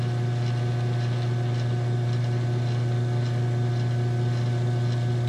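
Craftsman half-horsepower garage door opener motor running steadily with a low hum, driving the opener through its open cycle, then cutting off abruptly near the end.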